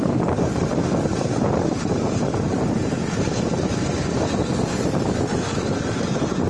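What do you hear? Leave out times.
Steady running noise of a moving train, heard from inside a carriage as it travels along the track.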